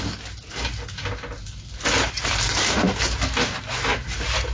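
Plastic packaging crinkling and rustling as hands rummage through a packed box, with small handling knocks; sparse at first, busier and louder from about two seconds in.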